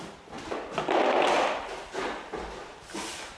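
A Speedskim plastering flattening blade on an extension pole scraping across wet skim plaster on a ceiling. The loudest sweep comes about a second in, with shorter scrapes and knocks of the tool around it.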